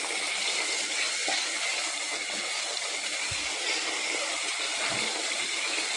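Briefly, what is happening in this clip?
Chicken curry gravy sizzling in its oil in a pot as it fries, a steady hiss, while a spoon stirs it.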